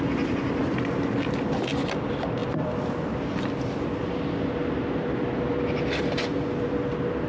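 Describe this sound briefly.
Scattered light clicks and knocks from handling the Kia EV6's open rear door and cabin.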